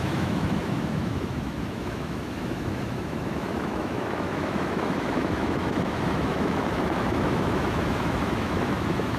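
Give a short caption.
Ocean surf washing over a cobble beach, the rounded stones rolling and clattering as the waves rush in and draw back. The rush swells and eases slowly from wave to wave.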